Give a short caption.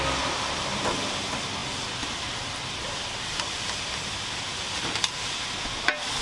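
Steady hiss of food cooking on a stove.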